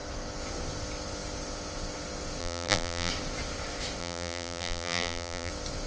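Low steady background hum with faint steady tones in a quiet pause, broken by a single sharp click about three seconds in.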